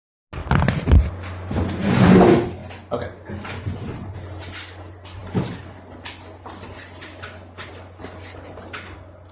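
Handling noise as a piano accordion is lifted and settled on its straps: scattered clicks and knocks, with a loud brushing rush about one and a half seconds in. A faint steady low hum runs underneath. No notes are played.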